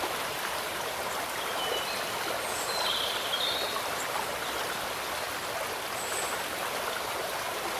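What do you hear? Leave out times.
Steady rushing of running water, even and unbroken.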